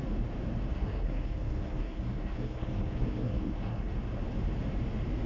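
Steady low rumble of a car cruising at highway speed, heard from inside the cabin: road and engine noise.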